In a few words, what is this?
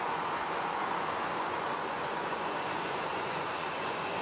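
jet engine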